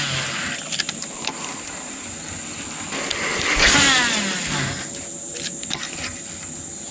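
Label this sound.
fishing reel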